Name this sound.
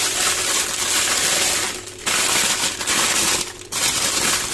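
plastic packaging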